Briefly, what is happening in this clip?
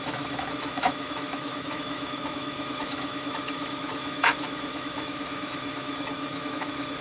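Metal lathe running, with a twist drill in the tailstock chuck cutting into a steel sheet-metal disc held in the four-jaw chuck to open out its centre hole.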